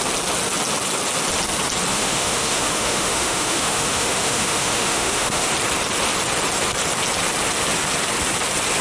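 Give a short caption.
Steady rain falling.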